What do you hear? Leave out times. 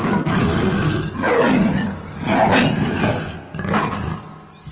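Big cat roaring.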